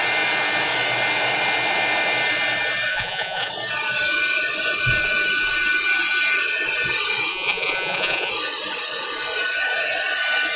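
Small handheld dryer running steadily, blowing air with a faint whine from its motor; the pitch of the whine shifts about three and a half seconds in.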